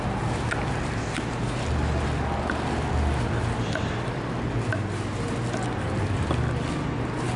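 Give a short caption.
Kitchen knife chopping sundae (Korean blood sausage) and boiled offal on a wooden cutting board: about half a dozen sharp knocks at irregular intervals, over a steady low background noise.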